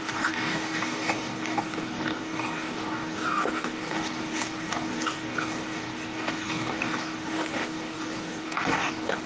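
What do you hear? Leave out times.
Foil wrapper of a chocolate surprise egg crinkling and clicking under fingers as the egg is handled.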